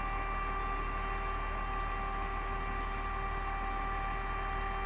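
Fire engine's motor and water pump running steadily, a low rumble under a constant whine, while it supplies a hose line.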